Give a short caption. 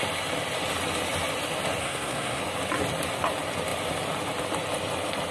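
Sugar syrup with ghee bubbling and sizzling steadily in a pot as boiled rice is added and stirred in with a wooden spatula, with a few light knocks of the spoon.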